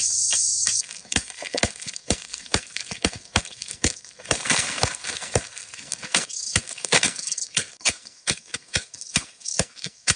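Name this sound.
machete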